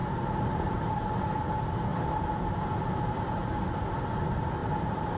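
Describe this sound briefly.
Cessna 172's piston engine and propeller running steadily in cruise flight, heard inside the cabin as an even drone with one clear steady tone running through it.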